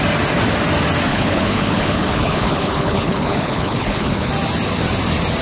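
Small mountain waterfall and the stream below it splashing over rock ledges: a steady rushing of water.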